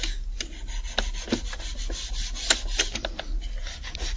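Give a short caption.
Alcohol wipe rubbed briskly over the plastic case and keycaps of an HHKB Professional 2 keyboard, scrubbing in spells of fast back-and-forth strokes.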